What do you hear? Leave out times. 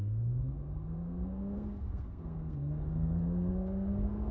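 BMW 1-Series engine through a COBB stainless steel 3-inch cat-back exhaust, heard from inside the cabin, accelerating from a standstill.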